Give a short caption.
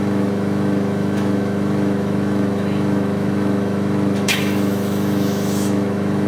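NUBWAY Velashape vacuum body-contouring machine running with a steady, even hum from its suction pump.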